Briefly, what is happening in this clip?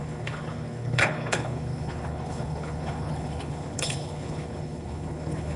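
Hand wrenches clicking and clinking on a steel ball-joint stud and nut as the nut is worked loose.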